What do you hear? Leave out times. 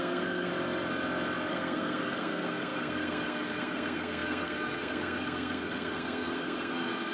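Boat engine running steadily.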